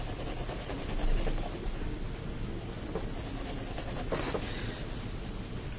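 Soft graphite pencil scratching faintly across sketchbook paper in short shading strokes, a little louder about four and a half seconds in.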